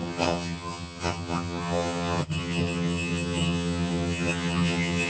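Metal teaspoon stirring coffee in ceramic mugs, clinking lightly and repeatedly against the sides in the second half. Before that, a few soft knocks of kitchenware being handled.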